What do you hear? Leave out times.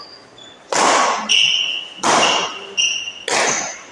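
Badminton rally.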